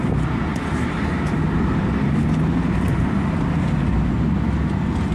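Steady rumble of road traffic passing on the street, heard from inside a parked car through its closed windshield.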